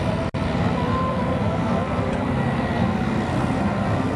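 Farm tractor's diesel engine running hard under load while pulling the weighted sled, a steady dense rumble. The sound drops out for an instant about half a second in.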